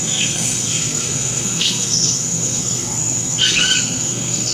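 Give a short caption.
Tropical rainforest ambience: a steady high-pitched insect drone, with many short bird chirps and calls scattered throughout over a low steady rumble.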